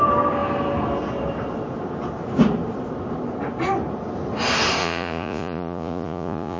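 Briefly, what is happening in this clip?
Tobu 9050 series train's VVVF inverter whine falling in pitch as the train brakes to a stop, over running and wheel noise.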